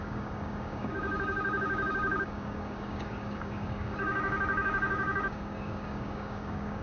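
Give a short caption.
Mobile phone ringing.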